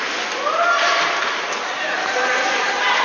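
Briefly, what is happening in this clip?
Live ice hockey game sound from the rink: many voices calling and shouting, with scattered sharp knocks and slams of sticks and puck against the boards.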